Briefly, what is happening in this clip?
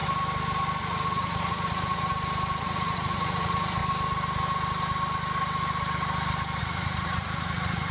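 J.A.P. model 55 stationary engine running a generator at a steady speed under electrical load, with a steady high whine over the engine's beat.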